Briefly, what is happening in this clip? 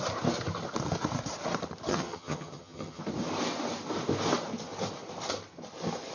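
Rustling and irregular light knocking and clicking as the contents of an opened mail-order parcel of small bagged bead and jewellery-making supplies are handled.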